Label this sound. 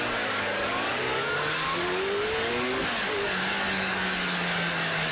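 motorcycle engine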